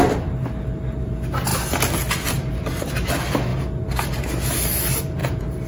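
Packaging being handled in a cardboard box with styrofoam inserts: a sharp knock right at the start, then scattered rustling, clicks and scraping as a part is lifted out of the foam.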